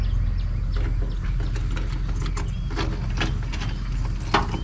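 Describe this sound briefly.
Lakeshore ambience.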